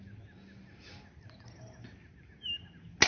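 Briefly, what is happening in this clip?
A few brief bird chirps.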